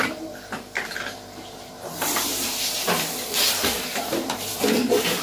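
Small plastic toy pots and utensils clicking and knocking as they are handled on a toy kitchen stove, with a steady hiss from about one and a half seconds in.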